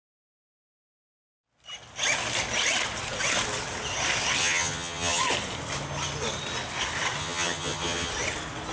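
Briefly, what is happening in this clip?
R/C monster trucks running through mud, their motors revving up and down, with voices of onlookers around them.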